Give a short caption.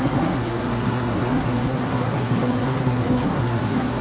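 Industrial exhaust fan running steadily: an even rush of moving air over a constant low hum.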